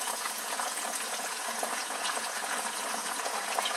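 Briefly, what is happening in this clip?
Marinated chicken pieces deep-frying in hot oil: a steady, dense sizzle with fine crackling from the bubbling oil.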